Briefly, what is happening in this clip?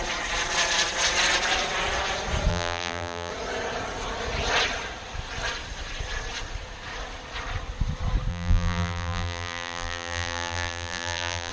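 Turbine engine of an RC J-10 model jet in flight, a steady whine whose pitch bends as the jet passes, swelling louder several times. Gusts of wind rumble on the microphone.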